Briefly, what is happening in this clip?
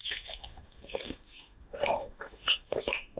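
Close-miked ASMR eating sounds: a woman bites into cooked giant land snail meat.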